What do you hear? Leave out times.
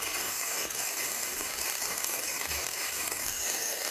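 Semi-automatic MIG welding arc of a 100 V EENOUR MIG120L welder running at about 80 amps, a steady, dense crackle of fine pops as a bead is laid.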